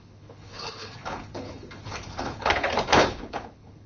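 Plastic battery box being handled and set down on a table: a few light plastic knocks and rattles, the loudest cluster about three seconds in.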